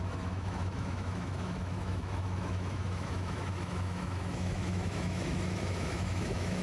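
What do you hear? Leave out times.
Motorcycle engine running on a roller dynamometer.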